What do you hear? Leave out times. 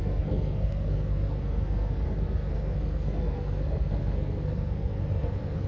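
Steady low rumble of an MTR C-train metro car running at speed, heard from inside the passenger car, with occasional faint knocks.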